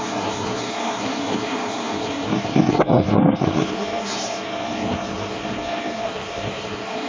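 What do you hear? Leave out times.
Robomow RL500 robotic lawnmower running across the grass, its electric motors giving a steady hum.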